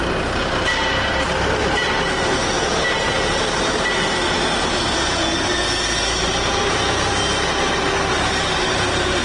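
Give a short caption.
A forklift running as it shoves a heavy steel wood chipper into a shipping container, the machine's steel base scraping and squealing against the container floor. Loud and steady throughout, with high squeals that come and go over a wavering lower whine.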